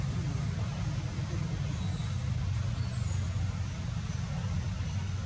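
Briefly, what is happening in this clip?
Steady low rumble with an even hiss over it, and a few faint high chirps.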